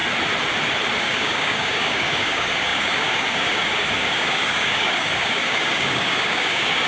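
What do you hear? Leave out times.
A steady hiss runs throughout.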